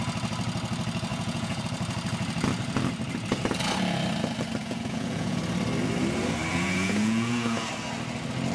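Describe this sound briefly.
Trial motorcycle engines running steadily, with the throttle blipped up and down in short revving bursts several times.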